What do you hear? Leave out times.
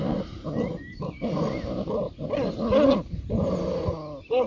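Old English Sheepdog puppies growling and barking as they play, in many short sounds in quick succession.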